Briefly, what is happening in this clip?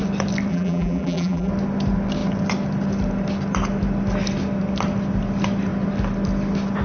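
Metal fork clinking a few times against a ceramic bowl while coleslaw is scooped up, with wet, squishy chewing, over a steady low hum.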